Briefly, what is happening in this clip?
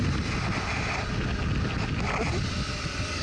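Motorcycle riding along a dirt road: the engine runs steadily at cruising speed under continuous wind and road noise.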